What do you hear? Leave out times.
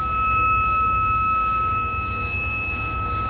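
A switchboard alarm buzzer sounds a steady, continuous high tone, signalling the reverse power trip on one of the ship's auxiliary diesel generators. Under it is the constant low running of the auxiliary generator engines.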